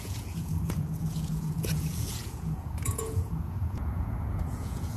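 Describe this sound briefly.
Strawberry leaves and stems rustling and crackling as a hand handles the plants close to the phone, with scattered light clicks over a low rumble.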